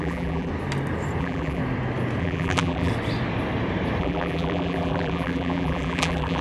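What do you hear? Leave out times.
Steady outdoor background noise from vehicle traffic.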